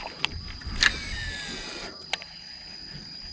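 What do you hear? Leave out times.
Two casts with a fishing rod and reel.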